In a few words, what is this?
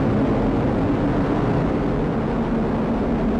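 rocket launch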